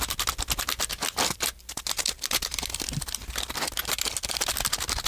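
Wet, soapy sponge wiped back and forth over a mechanical keyboard's bare switches with the keycaps off: a quick, scratchy run of rubbing strokes and small clicks.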